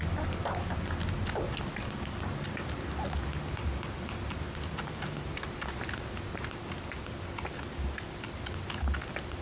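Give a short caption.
A young kitten suckling milk from a baby-bottle nipple.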